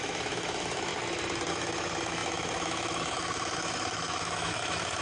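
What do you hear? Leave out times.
Kia Sportage GDI four-cylinder engine running steadily with a hard, rapid knocking. The knock is heard loudest by the belt-driven pulleys, and it is not yet known whether it comes from inside the engine or from a belt-driven accessory such as the water pump.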